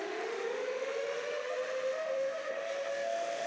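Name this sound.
siren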